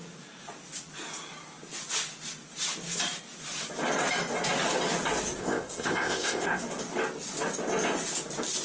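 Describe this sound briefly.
A steel gantry crane carrying a lathe being pushed across a concrete floor.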